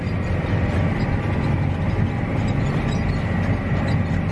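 Tractor engine running steadily under load while pulling an anhydrous ammonia toolbar through the field at about 7.5 to 8 mph, with some light rattling from the implement.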